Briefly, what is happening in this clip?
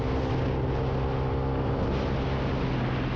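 Lexmoto Viper 125 motorcycle engine running at a steady cruise, mixed with wind and road noise.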